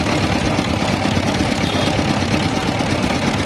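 Small stationary engine running steadily with a fast, even chug, driving a sugarcane crusher's steel rollers by belt as cane stalks are fed through.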